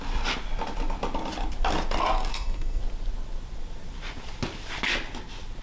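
Self-leveling concrete slurry being poured from a plastic five-gallon bucket onto the floor, with a few sharp knocks and clicks, the sharpest about four and a half seconds in.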